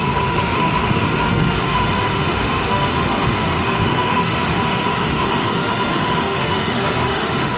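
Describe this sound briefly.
R188 subway train running through a tunnel: a steady rumble and hiss of wheels on rail.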